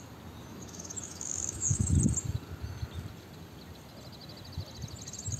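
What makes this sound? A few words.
insects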